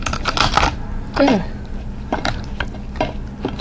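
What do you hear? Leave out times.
Shell of a whole cooked crab cracking and snapping in irregular sharp cracks as it is cut and pried apart by hand.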